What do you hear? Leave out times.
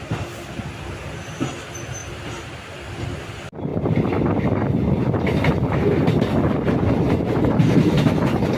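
Moving express passenger train heard from the coach doorway: the steady rumble of wheels on rails, with clickety-clack over the rail joints.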